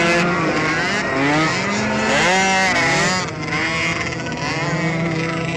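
Several motocross race engines revving on the track together, their pitches climbing and dropping as the riders accelerate and shift.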